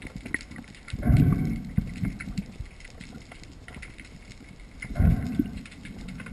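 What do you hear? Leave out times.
Muffled underwater noise picked up through an action camera's housing.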